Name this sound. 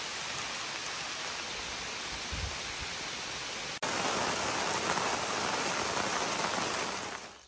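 rain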